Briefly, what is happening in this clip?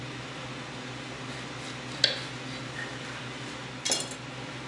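Kitchen knife slicing a rolled dough log on a granite countertop.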